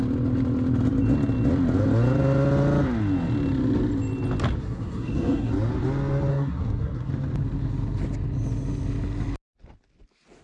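Ski-Doo snowmobile engine running as the sled backs off a truck deck, revving up and dropping back twice, with its reverse warning beeper giving short, evenly spaced beeps. A single sharp knock about four and a half seconds in.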